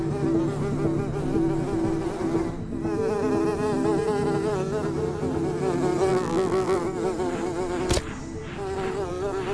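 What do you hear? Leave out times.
Small wings buzzing and humming in flight.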